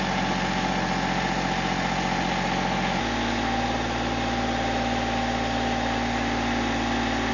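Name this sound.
tractor engine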